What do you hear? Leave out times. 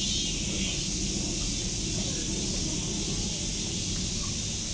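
Cicadas singing in the trees: a steady, dense high-pitched drone over a low background rumble.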